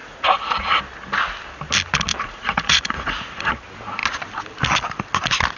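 Footsteps and handling noise: irregular sharp clicks and crunches with short scrapes and rustles, heaviest about two seconds in and again near the end.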